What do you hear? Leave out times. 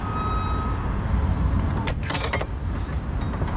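Metal clanks, knocks and a couple of short creaks falling in pitch, as from a semi-trailer's rear doors being unlatched and swung open, over the steady low rumble of an idling truck engine.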